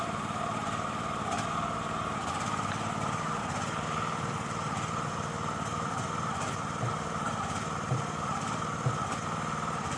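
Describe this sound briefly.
Walk-behind tracked mini dumper's engine running steadily as the machine crawls through mud.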